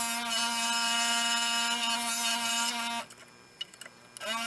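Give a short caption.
Electric scroll saw running while cutting a wooden sign, a steady motor hum with a high hiss from the blade.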